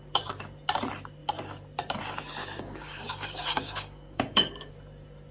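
Metal spoon stirring a thick batter in a glass bowl: the spoon clinks against the glass about twice a second, then scrapes and stirs for a couple of seconds, with two more clinks before it stops near the end.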